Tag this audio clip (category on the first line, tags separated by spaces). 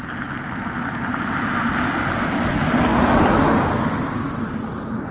Sound effects > Vehicles
asphalt-road car moderate-speed passing-by studded-tires wet-road